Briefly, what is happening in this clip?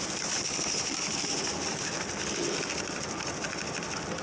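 Small dogs' claws ticking and pattering on concrete as they move about hunting.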